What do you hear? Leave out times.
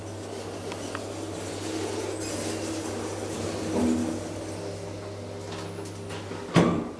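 1980s KONE hydraulic elevator: clicks from the car's floor button, a knock.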